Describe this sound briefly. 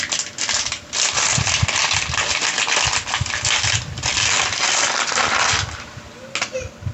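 Small plastic building bricks clicking and rattling against each other, with a clear plastic parts bag crinkling, as loose pieces are sorted through by hand. The sound comes in uneven bursts.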